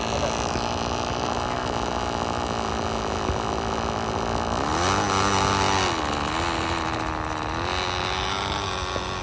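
O.S. 15 LA two-stroke glow engine on a balsa RC plane, running steadily at low throttle, then opened up about four and a half seconds in for the takeoff roll. Its pitch jumps up, dips briefly and then holds higher with a slight waver as the plane runs away down the strip.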